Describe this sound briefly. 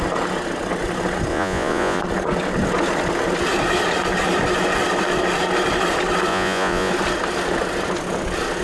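ENGWE X24 fat-tyre electric bike riding over rough ground: a steady hum under a rush of tyre and wind noise, with a few sharp knocks and rattles from bumps along the way.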